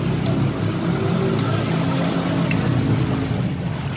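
A steady low engine hum, with a few light clinks of a spoon and fork against a ceramic bowl.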